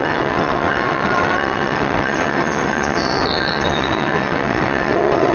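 A passenger train running steadily through the station, with thin high squeals coming and going over it.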